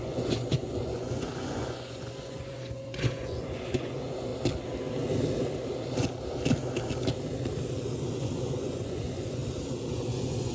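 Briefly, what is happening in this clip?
Vacuum cleaner running steadily through a crevice tool, sucking up dry red lentils, which rattle up the wand with scattered sharp clicks.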